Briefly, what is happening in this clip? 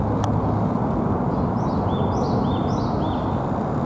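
A small songbird singing two short phrases of several quick, falling chirps.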